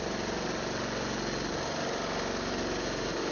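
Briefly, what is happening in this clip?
18 V cordless drill boring through the wooden base of a molding box with a spade bit: a steady motor whine over the rough noise of the bit cutting wood.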